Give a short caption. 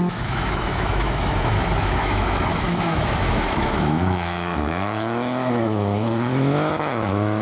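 Rally car engines accelerating hard out of corners, their pitch climbing through each gear and dropping at every upshift, over several passes, with a Ford Fiesta rally car first.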